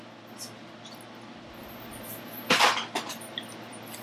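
Water poured from a plastic bottle into a metal measuring cup makes a quiet trickle. About three seconds in there is a brief, louder splash as the water goes into a stainless steel mixing bowl.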